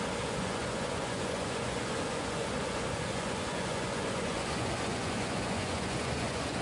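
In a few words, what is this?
stream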